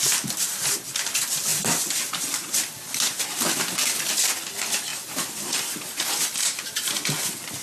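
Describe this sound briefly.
Kittens scrambling over a fabric backpack and around newspapers: faint, irregular rustling, scratching and light patter.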